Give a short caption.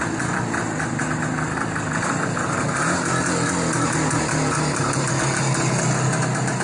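IMZ M-62 motorcycle's flat-twin engine running just after starting.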